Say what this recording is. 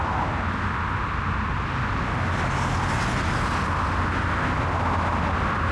City Highway Busy
Busy, City, Highway